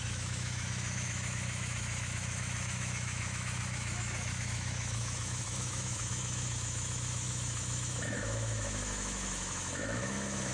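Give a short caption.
Talbot Sunbeam Lotus's 2.2-litre Lotus twin-cam four-cylinder engine, breathing through twin carburettors with open trumpets, idling on one of its first runs after six years in storage while its cooling system is bled.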